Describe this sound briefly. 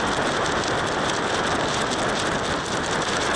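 Steady, crackling rush of wind buffeting the microphone of a kite-borne camera.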